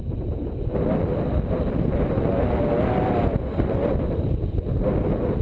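Wind buffeting the microphone of a pole-mounted action camera during a paraglider flight: a loud, steady, fluctuating rumble with a faint wavering whistle above it.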